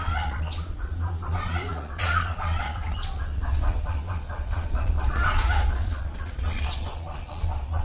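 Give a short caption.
Chickens clucking on and off.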